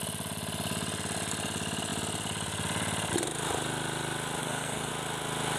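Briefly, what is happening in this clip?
Small single-cylinder petrol engine of a concrete power trowel running steadily.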